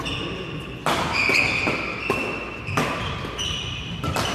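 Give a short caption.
Badminton doubles rally.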